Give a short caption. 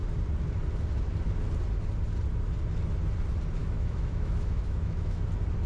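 Steady engine and road noise inside a motorhome's cab at highway speed: a deep, even rumble with a faint steady hum above it.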